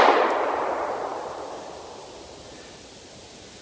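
Echo of a Smith & Wesson M&P Shield pistol shot, fired just before, rolling away and fading out over about two seconds.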